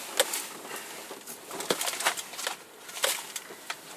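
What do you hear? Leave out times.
Irregular sharp clicks and knocks from a hand-held camera being carried on foot, over a light outdoor hiss.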